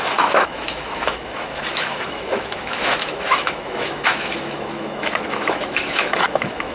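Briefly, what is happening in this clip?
Footsteps crunching and scuffing over debris on a rubble-strewn floor: irregular crackles and clicks.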